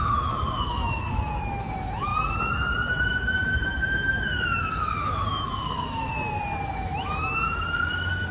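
Ambulance siren wailing, its pitch sliding slowly down and then sweeping quickly back up about every five seconds, and stopping shortly before the end. A low rumble of background noise runs underneath.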